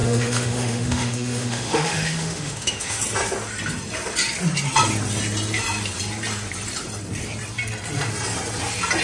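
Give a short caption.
Handfuls of grain pouring, scattering and being rubbed over metal mandala-offering plates: a steady patter of small rattles, scrapes and clinks.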